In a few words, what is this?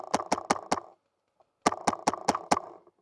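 paintball marker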